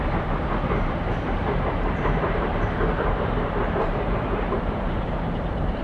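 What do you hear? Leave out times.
Steam locomotive 7029 Clun Castle, a Great Western four-cylinder Castle class 4-6-0, working a passenger train away, with the rumble of the engine and rolling coaches fading steadily as the train recedes.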